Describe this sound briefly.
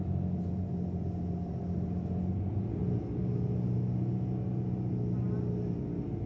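Steady engine drone of a city bus heard from inside the cabin as it drives along, with brief faint voices at times.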